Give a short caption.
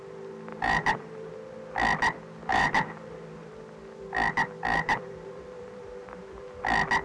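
Frog croaking.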